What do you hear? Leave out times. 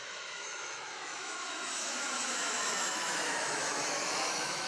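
Jet airliner flying past.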